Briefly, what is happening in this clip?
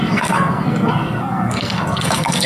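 Water splashing and dripping in a clay bowl as cut taro pieces are tipped in and rubbed clean by hand.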